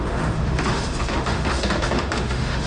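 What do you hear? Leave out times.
Metal muffin tins being scrubbed with a scouring pad and knocked against a stainless-steel sink: repeated scraping and clattering over a steady low machine hum.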